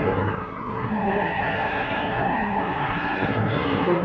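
A car speeding along with a high squeal that slides down in pitch and then back up, over steady engine and road noise.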